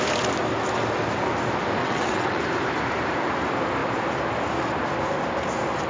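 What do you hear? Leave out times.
Insects trilling in one steady high buzz over a steady outdoor background hum.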